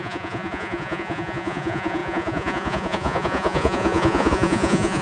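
Miniature steam locomotive approaching and passing close by, hissing steam and puffing in a quick steady rhythm, with sharp clicks from the wheels over the rails; it grows louder as it nears.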